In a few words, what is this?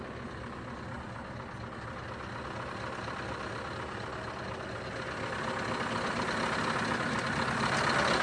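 truck engine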